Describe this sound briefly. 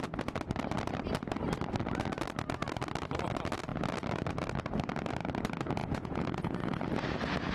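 Aerial fireworks display: a dense, unbroken barrage of rapid bangs and crackles.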